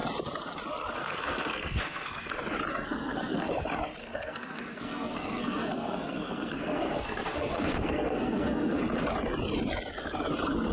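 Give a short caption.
E-mountain bike riding fast down a leaf-covered dirt trail: knobby tyres rolling and rattling over leaves, roots and bumps, with wind rushing on the camera microphone.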